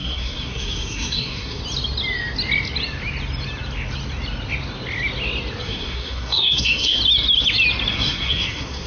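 Songbirds singing faintly, with a louder spell of rapid chirping about six seconds in that lasts about two seconds.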